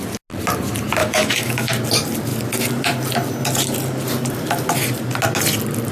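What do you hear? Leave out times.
A metal spoon stirring minced chicken marinade in a ceramic bowl, clinking sharply against the bowl many times at an uneven pace.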